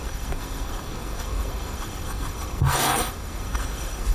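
Hands stuffing a crocheted piece with polyester fibre filling: faint rubbing and handling, with one short rustle and a soft bump about three seconds in.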